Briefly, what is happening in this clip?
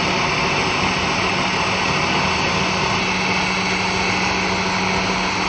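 Bosch benchtop drill press running steadily while drilling axle holes through a pine block.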